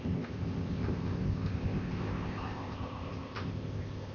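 Passenger ferry's engines running with a steady low hum.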